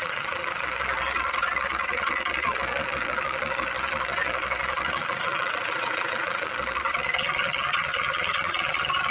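Diesel tractor engine running, revved up twice with heavier rumble and louder clatter, the second time the loudest, settling back near the end.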